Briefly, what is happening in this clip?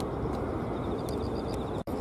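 Insects chirping in the riverside grass.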